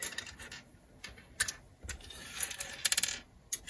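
Small plastic LEGO minifigure parts clicking lightly against each other and the tabletop as hands sort through a loose pile: scattered faint clicks, with a quick run of them about three seconds in.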